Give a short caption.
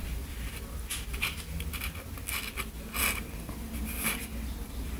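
Light, irregular scratching and rustling as hands move a wooden earring about on cardboard and brush gloss glaze onto it, over a steady low hum.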